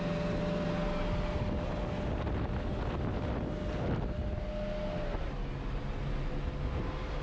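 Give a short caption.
Off-road 4x4's engine running steadily while driving.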